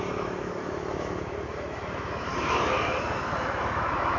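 A motorbike engine running while under way, with street traffic noise around it; it gets a little louder about two and a half seconds in.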